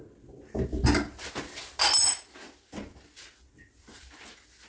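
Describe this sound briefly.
Small brass tap fittings being handled and fitted onto a shower's wall tap body: intermittent metallic clinks and short scraping sounds.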